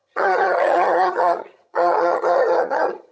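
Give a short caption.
Young German shepherd barking and snarling at a cornered raccoon in about eight harsh bursts.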